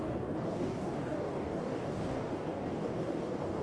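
Chicago 'L' elevated train running over the steel elevated structure, a steady noise with no break.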